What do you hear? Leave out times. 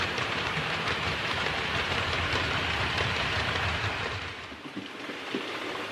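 OO gauge model train coaches running past close by on the track, their wheels making a dense clattering patter of small clicks over a low rumble.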